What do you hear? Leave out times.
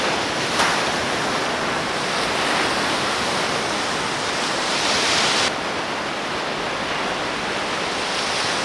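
Ocean surf washing onto a beach, a steady rush that grows and eases.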